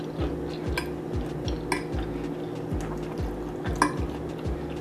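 Cutlery clinking and scraping against a plate a few times as food is picked up, the sharpest clink about four seconds in, over a steady low hum.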